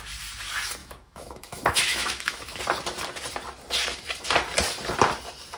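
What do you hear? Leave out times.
Rustling and crinkling of paper and packaging being handled while K-pop album contents are sorted through, irregular and scratchy with quick bursts of crackle.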